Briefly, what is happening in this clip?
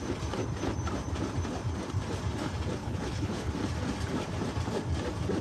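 Jaw crusher running under load, its jaws crushing rock: a steady, dense rumble full of constant cracking and clattering of stone.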